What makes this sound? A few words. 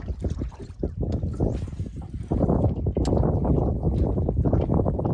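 wind and water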